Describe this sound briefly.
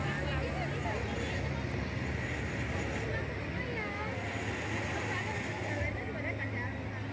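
Tracked armoured military vehicle's engine running with a steady low hum, under crowd chatter.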